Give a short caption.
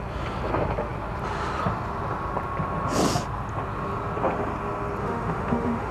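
Steady low rumble of construction machinery running on a building site.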